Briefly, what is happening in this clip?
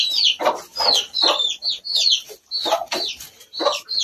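Small birds chirping rapidly and without pause, over the rustling and munching of Barbari goats feeding on hay at a trough.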